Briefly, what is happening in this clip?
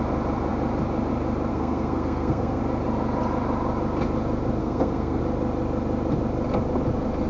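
Car engine idling and pulling forward at low speed, heard from inside the cabin.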